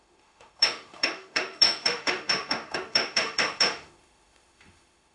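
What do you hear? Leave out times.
Small hammer tapping the steel magnetic chuck on a surface grinder table, nudging it square to the table travel.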